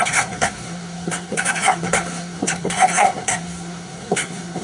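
Marker pen writing on a whiteboard: a string of short, irregular scratchy strokes with a few brief squeaks as letters and bond lines are drawn.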